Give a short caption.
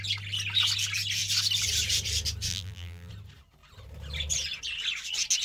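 Budgerigars chirping, chattering and squawking without pause, several calls overlapping, over a steady low hum.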